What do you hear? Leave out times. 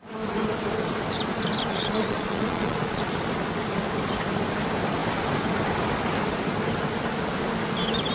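Waterfall water rushing steadily, with a few short, high bird chirps in the first part.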